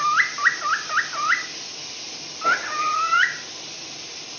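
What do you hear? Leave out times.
Male cockatiel singing.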